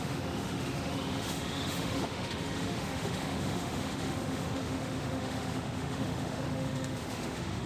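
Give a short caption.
Truck engine running steadily at highway speed, with the hiss of tyres on a rain-soaked road and rain, heard inside the cab.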